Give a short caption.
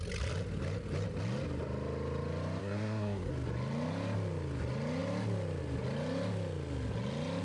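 Fuel-injected 5.7-litre V8 marine engine idling steadily on a test stand, its exhaust spraying into a tub of water.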